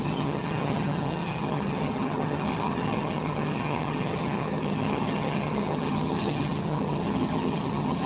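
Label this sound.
train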